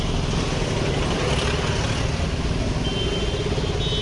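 Road traffic in a slow jam: car and motorbike engines running with a steady rumble. A thin, high, steady tone comes in about three seconds in.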